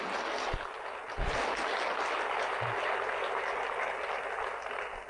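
Audience applauding, building at the start and tapering off near the end, with two low thumps early on.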